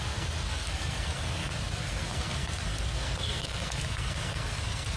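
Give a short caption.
Raindrops falling on wet ground and leaves.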